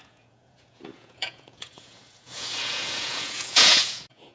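Fuel filler cap being unscrewed on a fully pumped Coleman 242 lantern: a few faint clicks as the cap turns, then pressurized air hissing steadily out past the loosening cap for over a second, ending in a loud, brief spurt as the pressure blows the tank's liquid out through the filler hole.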